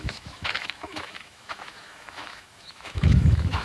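Footsteps walking over dry dirt and sparse grass: a few faint, irregular steps, then a brief, louder low rumble about three seconds in.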